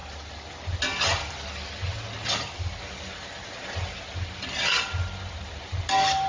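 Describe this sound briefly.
Stir-frying frog pieces with ginger and green chillies in a wok.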